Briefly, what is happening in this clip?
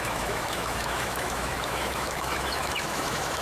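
Forest ambience: steady running water, with birds chirping now and then and giving short, rapid trills several times.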